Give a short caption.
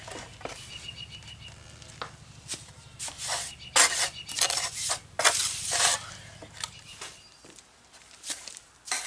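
Steel mason's trowel scraping and slapping stiff Type S mortar onto a concrete step in a run of short strokes.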